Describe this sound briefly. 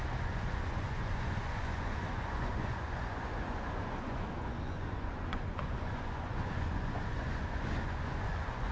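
Car driving at a steady speed: continuous low rumble of tyres on the road mixed with wind noise, even throughout.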